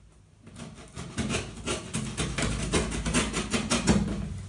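A long flat-pack cardboard box being opened and handled: a rapid run of cardboard scraping, rustling and knocks, starting about a second in.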